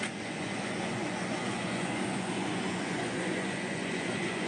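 Steady, loud engine rumble from emergency vehicles running at the scene, with a faint steady high whine throughout and a short click about a quarter second in.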